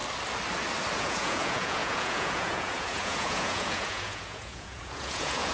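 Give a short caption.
Surf washing up on a sandy beach.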